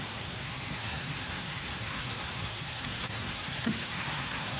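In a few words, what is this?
ambience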